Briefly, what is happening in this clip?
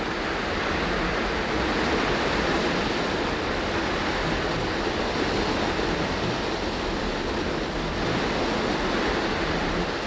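Heavy tropical rain on a moving car, heard from inside the cabin.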